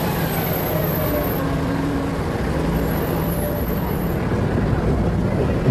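Traffic noise on a wet city street: a heavy diesel truck drives past amid the steady rumble of passing vehicles.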